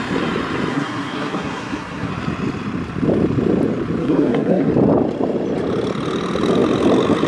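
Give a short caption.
Kubota M6040SU farm tractor's diesel engine running under load as it pulls a disc harrow through the soil, a continuous, uneven engine noise.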